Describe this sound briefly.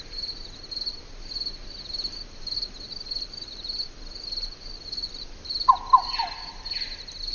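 Night-time insect chorus: a cricket chirping steadily in a rapid, high-pitched pulse.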